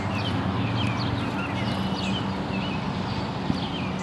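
Small birds chirping, short repeated chirps scattered through the outdoor ambience, over a steady low hum.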